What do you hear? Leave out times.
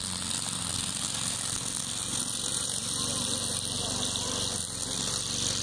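Walk-behind wheeled string trimmer's small petrol engine running steadily under load as it cuts through tall grass, with a high hiss over the engine note.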